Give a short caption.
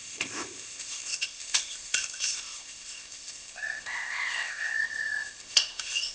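Diced sweet potato and apple sizzling in a frying pan, stirred with a metal spoon that scrapes and knocks against the pan.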